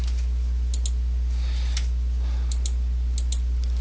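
A handful of faint computer mouse clicks, some in quick pairs, over a steady low hum.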